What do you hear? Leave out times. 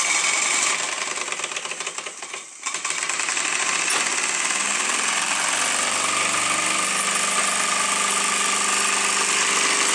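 Model steam traction engine (Markie 1-inch-scale road locomotive) running on steam, its cylinder and motion making a rapid mechanical beat with a steady hiss of steam.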